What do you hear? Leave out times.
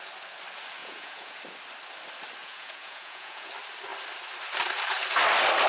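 Heavy rain falling steadily, with several rolls of thunder over it.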